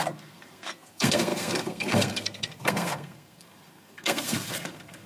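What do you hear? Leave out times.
Rummaging in a refrigerator: a string of knocks and rattles as beer bottles are handled on the wire shelves.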